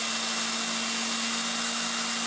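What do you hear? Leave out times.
Tool post grinder internal-grinding the taper bore of a lathe-held collet chuck: a steady high-speed whine with a hissing grind of the wheel in the bore.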